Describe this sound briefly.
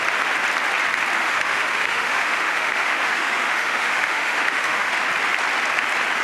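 A large audience applauding in a long, steady standing ovation.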